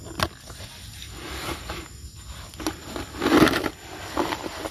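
Hands and bare feet digging and working wet sand: a run of irregular soft scraping, squelching sounds, loudest a little before three and a half seconds in, with two sharp knocks near the start.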